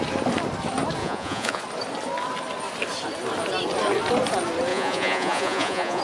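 General hubbub of a crowd, many people talking at once, with a few scattered clicks and knocks.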